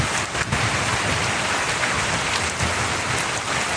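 Heavy rain falling steadily on leaves and wet paving, an even hiss.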